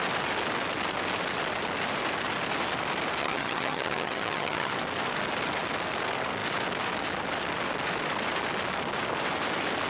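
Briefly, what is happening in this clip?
Steady rush of wind past a motorcycle at cruising speed, with engine and road noise blended in and no clear engine note standing out.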